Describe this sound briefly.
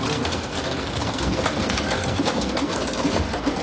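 Amusement arcade din: a loud, dense mechanical clatter of machines with rapid clicking.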